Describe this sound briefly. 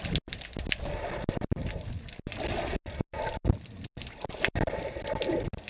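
Muffled underwater water noise picked up through a GoPro's waterproof housing: uneven sloshing and gurgling as the camera moves just below the surface. The sound cuts out abruptly for an instant several times.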